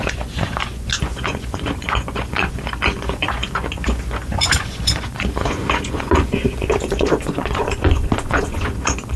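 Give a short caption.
Close-miked chewing of chewy cream-sauce tteokbokki and bunmoja (thick sweet-potato starch noodles), with many short mouth clicks throughout.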